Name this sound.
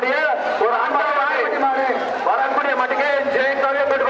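speech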